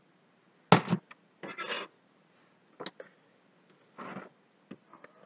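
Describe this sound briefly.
Handling sounds at a worktop.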